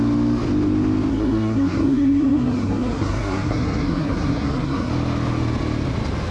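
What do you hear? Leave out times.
2014 Husaberg FE501's single-cylinder four-stroke engine running under way, the revs rising and falling again and again as the rider accelerates and backs off.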